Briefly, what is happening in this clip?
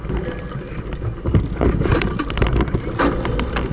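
Mountain bike riding over a narrow dirt trail: a steady rumble of tyres on the ground and wind on the microphone, with scattered rattling knocks from the bike jolting over bumps.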